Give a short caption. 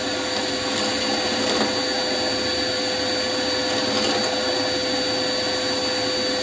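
Wood lathe running with a steady whine, over the rushing noise of a turning tool cutting the spinning wood.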